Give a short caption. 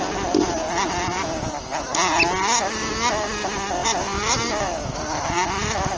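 Dirt bike engine ridden over a rough track.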